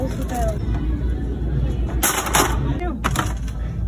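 Small packaged toys dropping into a red plastic shopping cart: two sharp clatters in quick succession a little past halfway, then a softer one about a second later.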